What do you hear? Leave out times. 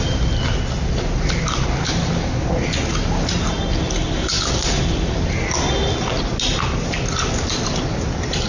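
Close-up chewing and biting of raw green mango slices, with sharp wet mouth clicks and crunches scattered throughout.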